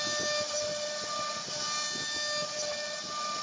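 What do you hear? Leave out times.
CNC router spindle carving a wooden door panel.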